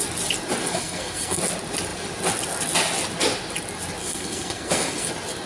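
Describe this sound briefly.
Close-up eating sounds: chewing and mouth noises over rice and bitter melon, with a metal spoon scraping and tapping in a plastic-bag-lined bowl. Irregular soft clicks and crackles.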